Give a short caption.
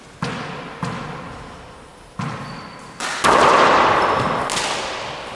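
A handball bounces a few times on the hardwood court floor.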